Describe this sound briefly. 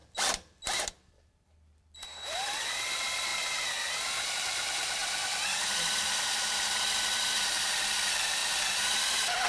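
Cordless DeWalt drill boring out a pilot hole to 1/2 inch through a steel bumper bracket and the truck's frame horn. It comes in short trigger pulls, each motor whine rising as it spins up.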